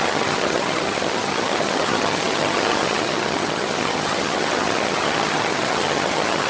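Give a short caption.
Steady rushing hiss of sea water streaming past the hull of a cruise ship under way, swelling and easing gently.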